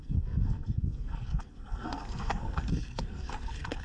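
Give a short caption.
Irregular knocks and rustling from a small hooked fish flapping while held in the hand, with some water sounds.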